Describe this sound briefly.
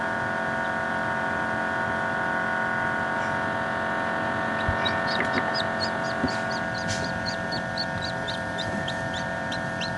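Newly hatched Silkie chick peeping.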